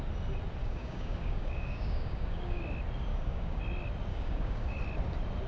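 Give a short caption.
Outdoor ambience.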